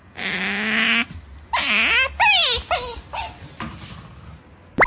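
Asian small-clawed otter calling: a long steady whine, then two swooping whines and a few short chirps, ending with two sharp rising squeaks near the end.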